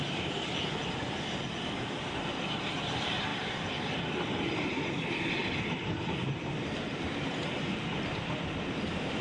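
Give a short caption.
Passenger train running along the track, heard from a carriage window.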